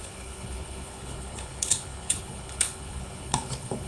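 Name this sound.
clicks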